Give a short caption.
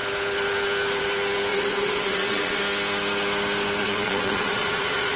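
Mosquito XE microlight helicopter's two-stroke engine and rotor running loud and steady at flight power as it lifts into a low hover just above the ground.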